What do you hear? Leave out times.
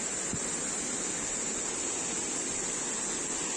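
Muddy, flood-swollen mountain stream rushing steadily and pouring over a low concrete weir, an even, continuous roar of water.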